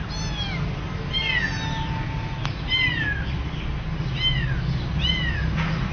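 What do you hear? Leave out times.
Young kitten mewing over and over.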